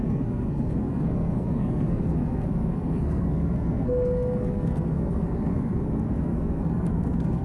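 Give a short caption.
Airbus airliner's jet engines at takeoff power, heard inside the passenger cabin: a loud, steady rumble with a low hum as the plane climbs out.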